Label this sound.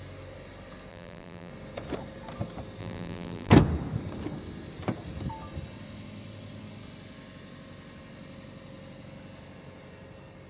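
car interior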